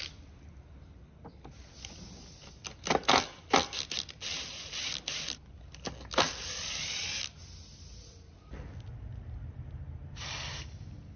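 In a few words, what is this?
power drill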